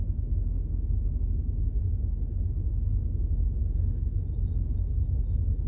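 Steady low rumble inside a car's cabin, with no other clear event.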